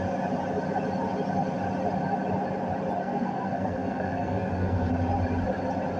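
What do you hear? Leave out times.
Komatsu hydraulic excavator's diesel engine and hydraulics running steadily under work, heard from inside the operator's cab as the boom and bucket are moved.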